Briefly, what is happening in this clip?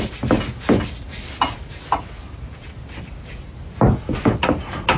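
Gloved hand smearing acrylic paint across a stretched canvas: a scattered run of faint rubbing strokes and light taps against the canvas.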